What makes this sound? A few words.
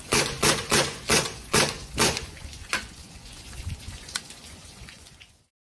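air rifle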